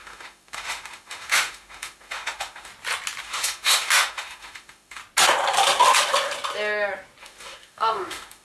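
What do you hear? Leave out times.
Spring-powered Nerf N-Strike Elite Spectre REV-5 dart blaster being fired and primed.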